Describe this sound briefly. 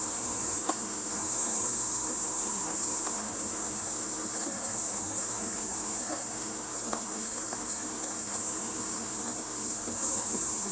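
Eggs with tomato and onion sizzling steadily as they fry in a nonstick pan, with a few light knocks and scrapes of a wooden spatula stirring them.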